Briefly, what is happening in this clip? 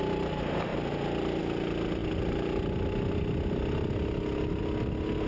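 Go-kart engine running at racing speed, its pitch climbing and falling back repeatedly as the throttle is worked through the corners.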